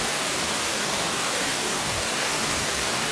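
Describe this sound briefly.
Waterfall pouring down a rock wall into a pond: a steady, even rushing of falling water.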